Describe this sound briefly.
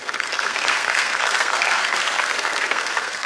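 Audience applauding.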